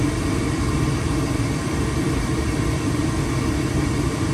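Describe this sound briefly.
2007 Heil gas furnace running steadily with its three burners lit: an even, unchanging low rumble.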